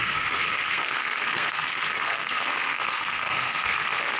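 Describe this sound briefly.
Heavy rain falling steadily on paving and roofs, with rainwater running across flooded lanes.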